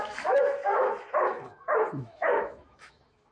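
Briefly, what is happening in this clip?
A dog barking in a quick run of about seven short barks, the last few dropping in pitch.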